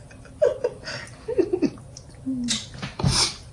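A toddler's short, high-pitched babbles and giggles, a few scattered sounds with pitch bending up and down, and a louder breathy noise about three seconds in.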